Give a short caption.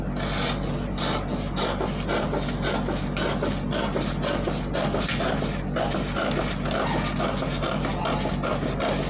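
Pencil scratching on pattern paper in repeated short strokes, marking measurements and drawing lines.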